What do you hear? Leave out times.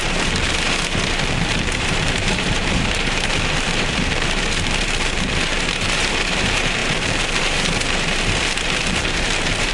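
Heavy rain pelting a car's windshield and body, heard from inside the car as a steady, dense hiss.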